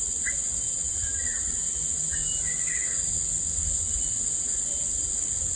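Steady high-pitched chorus of insects, with a few short faint chirps in the first half.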